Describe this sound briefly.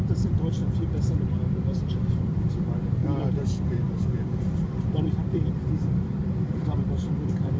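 Steady low rumble inside an airliner cabin as the plane taxis, with a faint murmur of passengers talking.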